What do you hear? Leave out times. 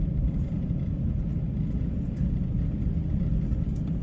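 Airliner cabin noise while taxiing after landing: a steady low rumble from the idling engines and the aircraft rolling along the taxiway, with a few faint clicks.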